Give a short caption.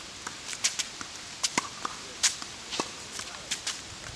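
A steady hiss.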